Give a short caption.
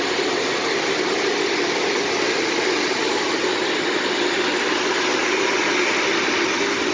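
Krone BIG X 1180 forage harvester's V12 engine and chopper running steadily under load while harvesting maize, a loud even hum.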